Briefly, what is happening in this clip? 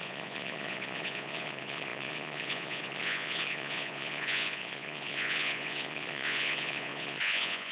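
Engine of a homebuilt reciprocating-propeller helicopter, chain-driven through a jack shaft, starting up suddenly and running.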